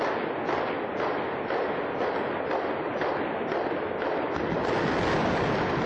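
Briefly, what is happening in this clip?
Explosive demolition charges going off: a quick run of sharp bangs.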